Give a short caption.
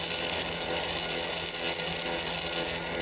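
Flux-core wire-feed welding arc crackling steadily as a continuous bead is run on a steel gusset plate.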